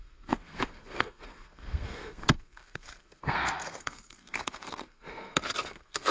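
Ice-axe picks and crampon points biting into waterfall ice in a run of sharp, irregular impacts, with hard breathing in between.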